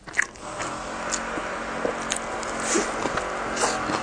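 A person biting and chewing a crispy fried pancake wrap, with a sharp crunch about half a second in and scattered smaller crunches and wet chewing sounds. These sit over a steady background hum that sets in just after the first crunch.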